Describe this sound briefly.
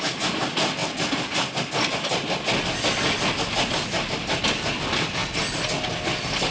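Train running with a rapid, steady clickety-clack of wheels over rail joints.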